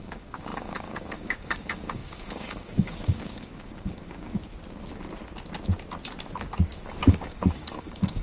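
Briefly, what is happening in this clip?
Bengal kitten suckling at a feeding-bottle nipple: a fast, irregular run of small clicks and smacks from its mouth.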